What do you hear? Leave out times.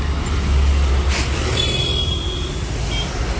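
City road traffic.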